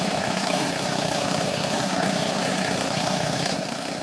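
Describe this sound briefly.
Small engine-driven water pump running steadily, pumping water out of the stream.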